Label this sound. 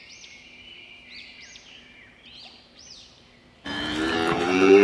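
cow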